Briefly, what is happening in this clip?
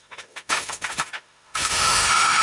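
Workshop handling sounds from a pine drawer box being assembled.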